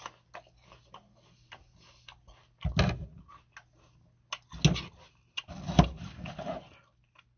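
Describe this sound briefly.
Close-miked chewing and wet mouth sounds of a person eating, with loud bites and smacks coming in separate bursts and quieter crackly chewing between them, over a faint steady low hum.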